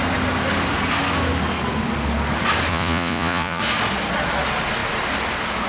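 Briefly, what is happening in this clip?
A dump truck's engine runs with a steady low hum, while several short, sharp scrapes or knocks cut through it and voices carry in the background.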